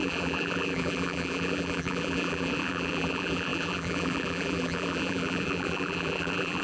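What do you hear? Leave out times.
Petrol blow torch burning with a steady, loud rushing hiss from its burner.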